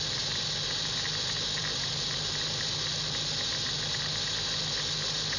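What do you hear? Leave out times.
Microlight aircraft engine running steadily in flight: a loud, unchanging drone with a high hiss over it.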